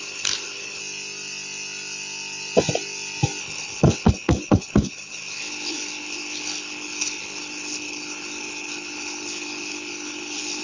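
Microphone handled and tapped through a PA system before speaking: a few light knocks, then five quick, loud thumps about five a second, over a steady hum from the sound system.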